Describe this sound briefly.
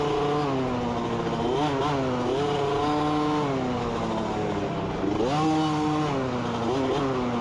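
Small youth dirt bike engine heard close up from on the bike, running hard with the pitch repeatedly dropping and climbing again as the throttle is rolled off and opened back up.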